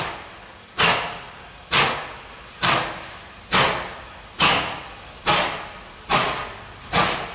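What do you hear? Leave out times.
Steam locomotive 3801, a two-cylinder NSW C38 class Pacific, getting under way.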